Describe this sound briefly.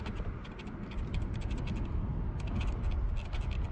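Wind rumbling on a bicycle-mounted camera's microphone as the bike rolls along.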